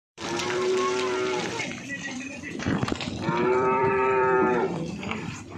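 Cattle mooing in a livestock shed: two long, steady-pitched moos, a second or so apart. A brief moment of total silence comes just before the first moo.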